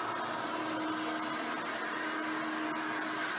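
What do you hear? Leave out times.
Hoover Elite 600 upright vacuum cleaner, with a 6-amp motor, nine-blade fan and dual-row bristle brush roll, running steadily as it is pushed over carpet: a loud, even motor whine and airflow hiss with a few held hum tones.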